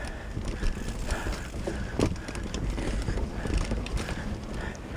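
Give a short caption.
Mountain bike riding down a rough trail.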